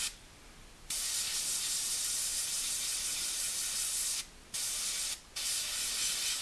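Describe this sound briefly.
Iwata HP-C gravity-feed airbrush hissing steadily as it sprays mostly air with a little thin blue paint for detail work, the compressor turned down to low pressure.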